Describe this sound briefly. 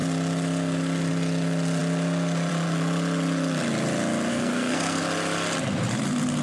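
Lifted mud trucks on tractor tires running their engines at high revs through a mud pit.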